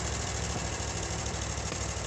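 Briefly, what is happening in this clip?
LASKI F500H stump grinder's engine running faster with a high whine.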